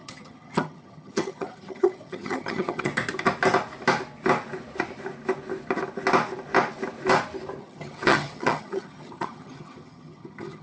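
Rapid, irregular metallic clicks and clinks of a hand tool working the brass pipe fittings of an electric water heater as they are tightened.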